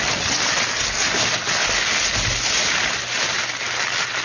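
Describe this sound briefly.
White tissue paper rustling and crinkling as hands pull and unwrap it from around a small box.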